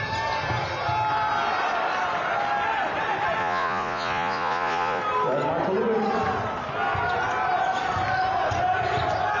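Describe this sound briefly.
Basketball bouncing on a hardwood court during live play, with the voices of players and spectators in the arena.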